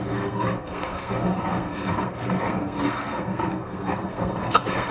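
Eating close to a clip-on microphone: chewing, with a metal spoon clinking twice against a ceramic bowl near the end.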